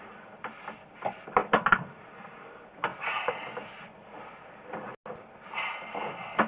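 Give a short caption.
Sewer inspection camera's push cable being pulled back out of a cast iron drain line, giving irregular clicks, knocks and short scraping rubs.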